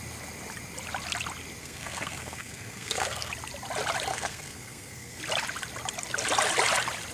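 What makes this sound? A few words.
waves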